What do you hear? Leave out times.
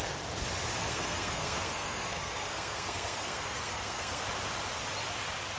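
Ocean surf washing steadily onto a sandy beach, with the low rumble of wind buffeting the microphone.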